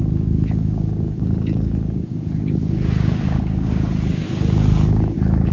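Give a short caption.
Domestic cat purring steadily while being scratched under the chin.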